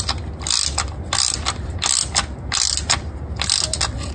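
Socket ratchet clicking in short back-strokes, about six runs of clicks some two-thirds of a second apart, as the drive unit's drain plug is run in and tightened.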